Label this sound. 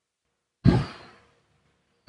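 knocks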